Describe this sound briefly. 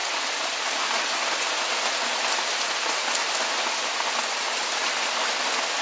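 Soft rain falling steadily: an even hiss with faint scattered drop ticks.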